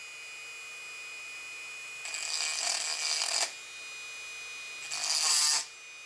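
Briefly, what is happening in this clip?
Handheld rotary tool running at a low speed setting, its tapered bit grinding old epoxy out of a joint hole in a balsa-wood puppet armature.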